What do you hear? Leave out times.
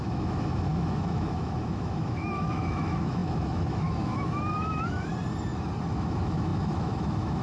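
Steady low rumble inside the cabin of a Boeing 747-400ER on approach, from its engines and the rush of air past the wing with the flaps extended.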